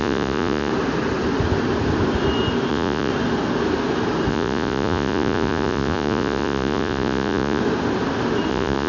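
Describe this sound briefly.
Steady low background noise, like a fan or distant traffic, with no speech.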